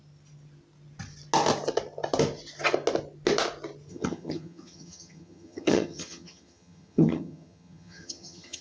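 Irregular clicks and knocks of hands handling things at an open front-loading washing machine drum, in a cluster over a few seconds and twice more later, over a faint steady low hum.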